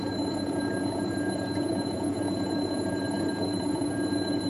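Electric alarm bell ringing continuously inside a bell jar, muffled by the partial vacuum and growing slightly louder as air is let back in through the valve. The return of air lets the sound carry again.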